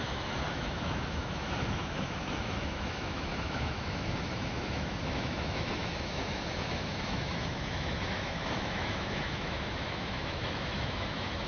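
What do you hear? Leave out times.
Queen Mary Falls, a waterfall plunging over a cliff onto rocks, making a steady, even rushing sound.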